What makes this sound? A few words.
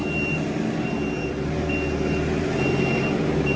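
reversing alarm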